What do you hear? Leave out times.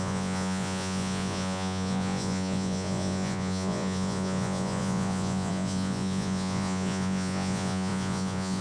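Pontiac Trans Am's 6.6-litre V8 idling steadily through its dual exhaust, holding an even pitch without revs.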